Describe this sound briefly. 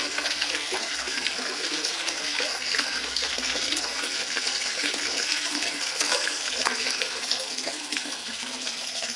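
Koi splashing and slurping at the water's surface as they crowd around a feeding hand, over the steady splash of water running into the pond.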